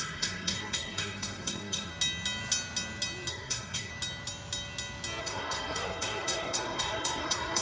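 Level crossing warning bell dinging rapidly and steadily. About five seconds in, an approaching freight locomotive's air horn sounds one long chord of several notes, stopping about four seconds later.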